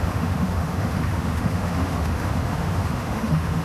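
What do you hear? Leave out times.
A forest stream running over rocks: a steady, even rush of water.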